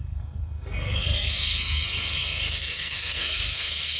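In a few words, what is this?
cicada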